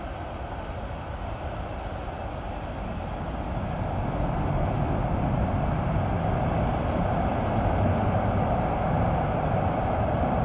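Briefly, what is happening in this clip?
Airbus A380 jet noise.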